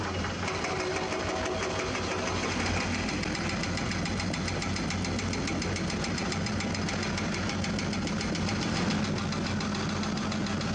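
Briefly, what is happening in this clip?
Diesel engines of hydraulic excavators running steadily and loud at close range.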